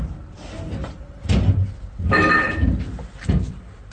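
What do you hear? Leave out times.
A series of household knocks and thumps, about six of them.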